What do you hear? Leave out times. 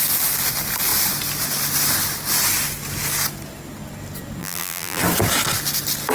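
Clear plastic wrapping crinkling and rustling in irregular bursts as a boxed engine is handled in its foam packing.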